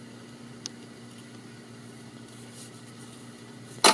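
RCA Victor 9-JY 45 rpm record changer between sides: a faint steady hum with one light tick about a second in. Near the end comes a sudden clatter of loud clicks as the changer starts its change cycle to drop the next record.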